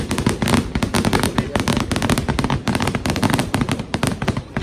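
Fireworks going off in a rapid barrage: a dense run of sharp bangs and crackles, many per second, over a low rumble.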